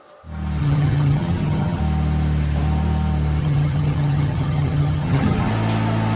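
Ventrac compact tractor's engine running steadily. It comes in abruptly about half a second in, and about five seconds in its note shifts to a different pitch.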